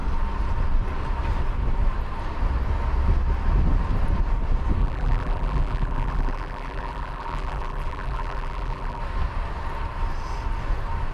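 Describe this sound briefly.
Wind buffeting the microphone and road rumble while riding a fixed-gear bicycle through traffic.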